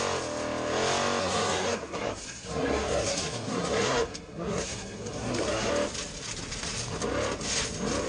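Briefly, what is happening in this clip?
Formula Offroad buggy's engine heard from inside the cockpit, revved hard and let fall again and again.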